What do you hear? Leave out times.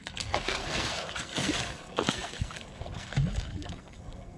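Wind rumbling on the microphone and water sloshing and splashing around a plastic kayak, with scattered knocks and clicks from the hull and fishing gear.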